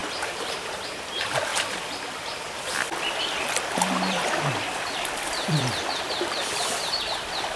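Shallow river water flowing steadily, with occasional small splashes. A rapid series of high chirps, about five a second, joins about halfway through.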